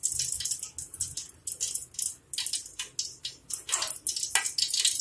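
Ghee melting in hot cooking oil in an aluminium pot, crackling and spitting with many small irregular pops.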